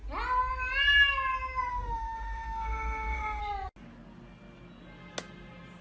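A cat's long, drawn-out yowl that rises quickly and is held for about three and a half seconds, sliding slowly lower before it cuts off abruptly. After it, a single faint click near the end.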